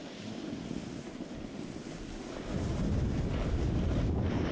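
Wind rushing over the microphone of a snowboarder's action camera while riding downhill, over the hiss of the snowboard sliding on packed snow. The wind rumble gets louder about two and a half seconds in.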